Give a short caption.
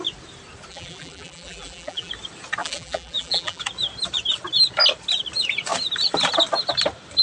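A brood of chicks peeping rapidly in short, high, falling calls.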